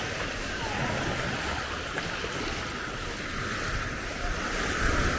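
Waves washing onto the beach: a steady hiss of surf that swells near the end, with some wind rumble on the microphone.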